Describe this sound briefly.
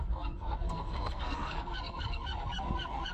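A dense chorus of animal calls, many short calls overlapping.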